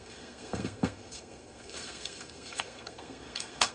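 A sheet of paper being picked up and handled, giving a few short rustles and crinkles, the sharpest near the end.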